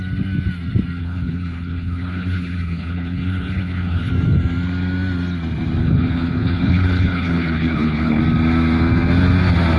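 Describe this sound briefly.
Engine of a motorcycle-powered crop sprayer running as it drives along the field rows, growing louder as it comes closer.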